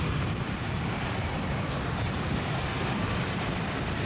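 Steady road traffic noise from a stream of motor scooters and motorbikes riding past, their small engines running.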